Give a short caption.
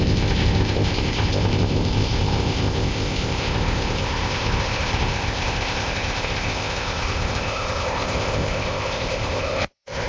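1942 British Anzani Iron Horse walking tractor's 600 cc single-cylinder petrol engine running steadily while pulling a plough through the soil.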